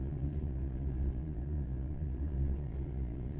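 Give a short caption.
Truck driving along, heard from inside the cab: its diesel engine runs steadily under tyre and road noise.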